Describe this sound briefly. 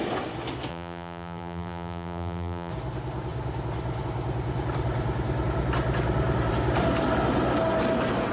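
Model trains running on the layout's track: a continuous running rumble with the clicking of wheels over rail joints. The sound changes with each passing train.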